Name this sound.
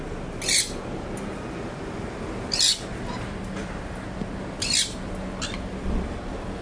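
parrot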